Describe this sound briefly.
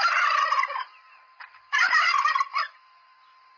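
Domestic turkeys gobbling.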